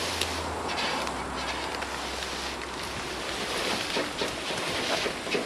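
Outdoor ambience: wind noise on the microphone with light rustling, over a faint low steady hum that fades out about halfway through.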